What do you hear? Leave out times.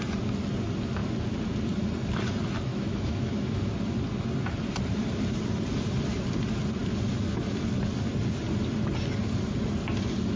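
Sliced red onions caramelizing in a hot frying pan, sizzling steadily.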